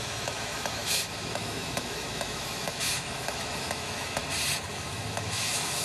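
Gas cutting torch hissing steadily as it cuts the sheet metal of a truck's wheel arch, with a few short, louder blasts of hiss. Sharp regular knocks, about two to three a second, run through it.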